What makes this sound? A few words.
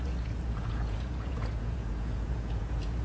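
dog splash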